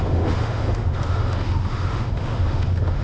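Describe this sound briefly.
Steady low drone of a boat engine, even throughout, with a faint wash of wind and water over it.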